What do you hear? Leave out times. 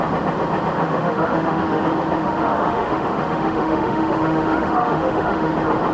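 Tokyu 8500 series electric train running at speed: a steady rumble of wheels on rail with a steady hum from the running gear that drops out briefly a few times.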